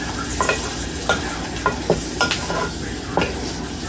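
A utensil stirring food in a pan on the stove, knocking lightly against the pan about eight times at uneven intervals, over a faint steady sizzle.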